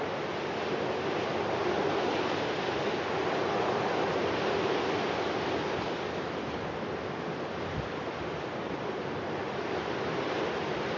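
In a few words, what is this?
surf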